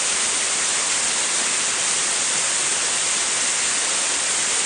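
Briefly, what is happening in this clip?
Small waterfall splashing steadily into a plunge pool, a continuous rush of falling water.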